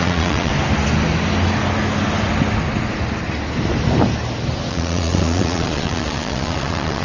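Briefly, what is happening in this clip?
Road traffic.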